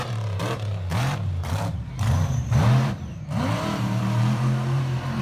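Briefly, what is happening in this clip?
Monster truck's supercharged big-block V8 revving hard over and over, its pitch climbing and falling with the throttle.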